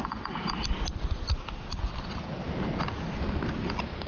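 Many irregular sharp taps and clicks over a low, steady rumble of wind and surf.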